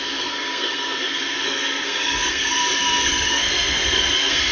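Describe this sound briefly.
Electric motor whine of a scale RC Liebherr LR 634 crawler loader working its lift arms to raise the bucket.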